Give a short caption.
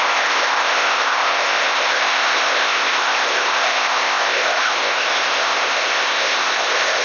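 Hand-held tezutsu bamboo-tube fireworks spraying sparks with a steady hiss.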